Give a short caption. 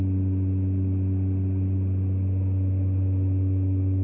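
Turboprop airliner's engine and propeller droning steadily in cruise, heard inside the cabin.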